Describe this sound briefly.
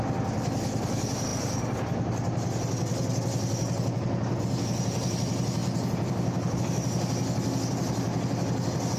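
Diesel-hauled passenger train in motion, heard from an open carriage door: a steady diesel locomotive drone over wheels running on the rails, with a regular clickety-clack.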